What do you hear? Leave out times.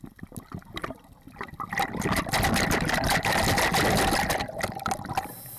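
Water bubbling and gurgling close to a waterproofed action camera, coming and going in irregular bursts.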